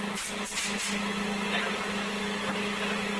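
Air compressor motor running with a steady hum while a pneumatic upholstery staple gun fires several quick shots about half a second in, stapling fabric onto a padded headboard.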